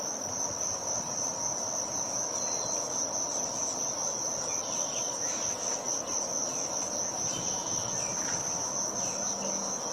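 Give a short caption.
Insects trilling steadily in one continuous high-pitched drone.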